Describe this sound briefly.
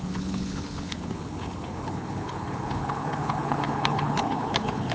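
Tennessee walking horse's hooves clip-clopping on asphalt.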